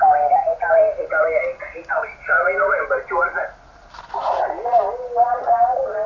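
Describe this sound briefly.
A distant amateur radio operator's voice on single-sideband from a small HF receiver's speaker on the 20-metre band, thin and narrow-band over a faint hiss.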